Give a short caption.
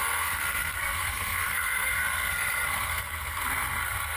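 Formula Vee race car's air-cooled Volkswagen flat-four engine running hard at racing speed, heard from on board. Its pitch rises and falls with throttle and gear changes.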